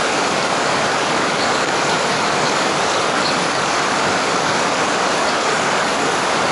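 Steady soft hiss of outdoor water noise, with a few faint ticks scattered through it.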